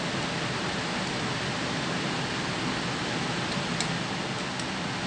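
A steady rushing background noise, with a few faint small metallic clicks about three and a half seconds in as circlip pliers work a retaining clip onto the splined shaft of a washing-machine gearbox.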